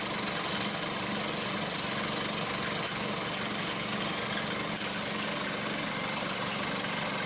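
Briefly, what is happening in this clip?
Three small Meccano-style toy steam engines running together on live steam: a Mamod-made Meccano engine, its successor, and a vertical-boiler engine built in the old Meccano style. They make a steady, dense hiss.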